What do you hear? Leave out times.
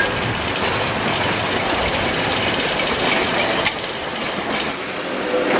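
Street trams running on street track: steel wheels rumbling and clattering over the rails.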